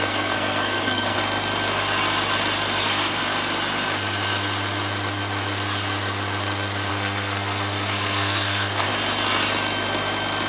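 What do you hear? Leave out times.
Table saw running with a steady low hum and a high whine.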